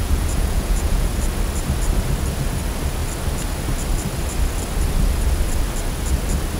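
Muffled underwater sound picked up by a submerged camera in its waterproof housing: a steady low rumble with faint, high ticks a few times a second.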